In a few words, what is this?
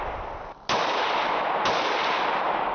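gunshot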